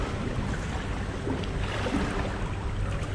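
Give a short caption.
Pool water sloshing and splashing as swimmers stroke through it, with the water lapping close to the microphone at the surface. It is a steady wash of water noise.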